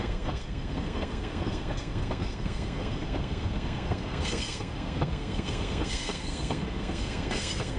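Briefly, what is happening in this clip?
A freight train's cars rolling along the track, their steel wheels giving a steady loud rumble with occasional knocks.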